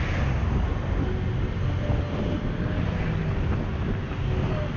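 Motorbike ridden at road speed, heard from the bike: a steady, heavy wind rumble on the microphone with the engine's faint, wavering hum running underneath.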